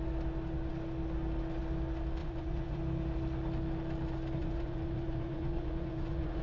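Kubota KX080 excavator's diesel engine running steadily, heard from inside the closed cab as a constant low rumble with a steady hum.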